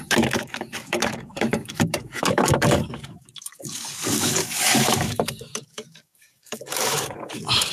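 Irregular knocks and thunks on a wooden fishing boat, with a stretch of hiss about four seconds in and a brief drop-out a little after six seconds.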